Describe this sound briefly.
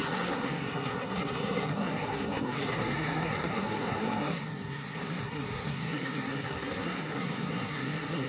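Handheld butane canister torch flame hissing steadily on a copper pipe joint at a refrigerator compressor.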